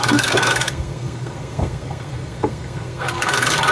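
Sea-fishing reel clicking rapidly in two short bursts, one at the start and one near the end, as line is worked on a hooked conger eel.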